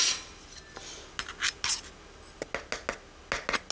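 A metal kitchen tin being opened and handled: a brief scrape at the start, then a scattering of short, sharp clicks from its lid.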